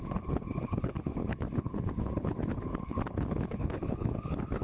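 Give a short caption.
Wheels rolling and rattling over paving, with wind buffeting the microphone during a ride on an electric mountainboard.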